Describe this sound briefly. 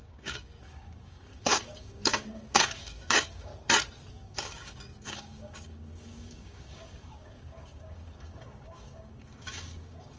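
Steel hoe blade chopping into soil and weeds: sharp strikes in bursts.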